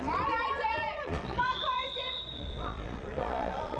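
High-pitched voices of children and spectators calling out during an indoor youth soccer game.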